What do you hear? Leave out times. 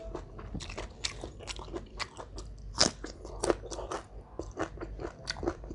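Close-miked eating sounds: repeated crunching bites and chewing of crisp deep-fried catfish, with many sharp crackles.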